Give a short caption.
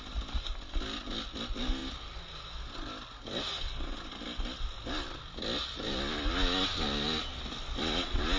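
Racing engine revving up and down hard, with wind rumble on the microphone.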